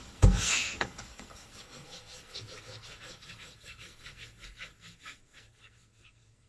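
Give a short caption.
Paper sliding and shuffling on a wooden drawing board.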